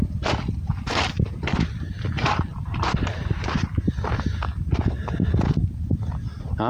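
Footsteps crunching on a gravel and dirt track at a steady walking pace, about one and a half to two steps a second.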